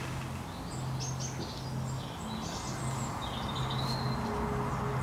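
Small birds chirping and twittering, with a low droning hum underneath that swells and fades about once a second; a steady higher tone joins about four and a half seconds in.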